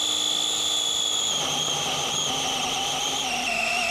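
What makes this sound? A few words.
food processor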